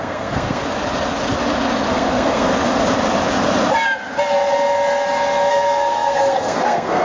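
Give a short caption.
Steam locomotive chime whistle, from the A1 Pacific 60163 Tornado, sounding two long blasts on two pitches.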